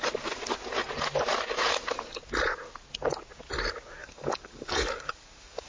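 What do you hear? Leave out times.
Close-miked chewing and crunching of a wafer-coated chocolate ball.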